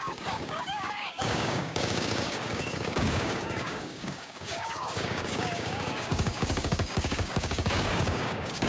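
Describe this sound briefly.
Heavy automatic gunfire, many shots overlapping in a sustained fusillade, with machine-gun fire among it.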